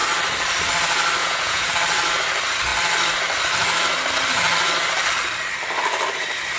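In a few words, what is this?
electric whisk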